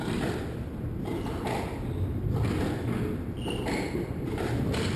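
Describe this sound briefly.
A squash rally: the rubber ball is struck with rackets and hits the court walls in a series of sharp knocks.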